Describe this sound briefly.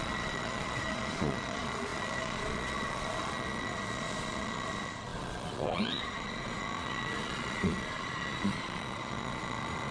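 Haas 5-axis CNC machining center's spindle whining at a steady high speed over a steady noise.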